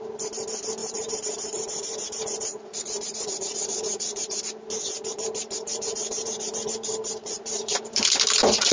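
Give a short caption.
Abrasive sanding or scrubbing on rusty metal: a rough rasping in long passes broken by short pauses.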